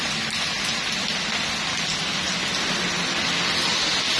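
Heavy rain falling steadily: an even hiss with a few scattered drop taps.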